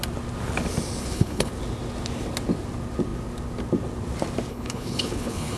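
Scattered small plastic clicks and taps from fingers working at a relay block in a truck's under-hood fuse and relay box, over a steady faint hum.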